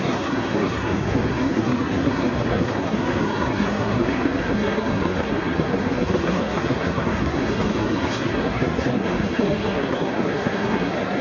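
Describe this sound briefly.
Freight cars of a Huron & Eastern train rolling past close by, a steady rumble of wheels on rail.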